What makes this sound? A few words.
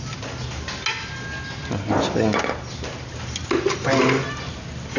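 metal parts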